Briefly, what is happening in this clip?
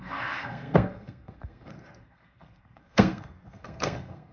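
Sharp plastic clicks and knocks with scraping and rustling as a laptop's plastic bottom case is pried loose with a plastic pry tool, its clips releasing, and lifted away from the palm rest. Several separate clicks.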